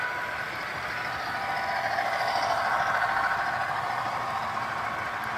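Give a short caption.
Model diesel switcher locomotive passing close with a train of boxcars.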